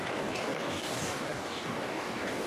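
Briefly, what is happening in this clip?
Road traffic passing over a steady hiss.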